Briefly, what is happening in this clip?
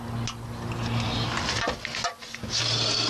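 Wrench and socket tightening an oil pan bolt to torque.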